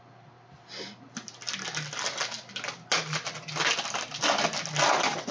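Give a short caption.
Foil trading-card pack wrapper crinkling and crackling as it is handled and pulled open by hand.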